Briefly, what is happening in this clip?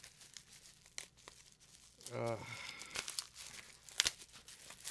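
Packaging being torn open and crinkled by hand: irregular crackles and rips.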